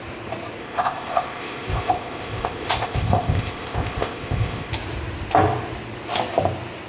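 Wooden rolling pin rolling out chapati dough on a wooden board: short low rubbing rolls, broken by a few sharp knocks of wood on wood, the loudest a little past halfway.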